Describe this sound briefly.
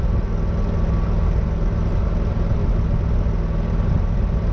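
Engine-driven welder running at a steady pitch while stick welding is under way.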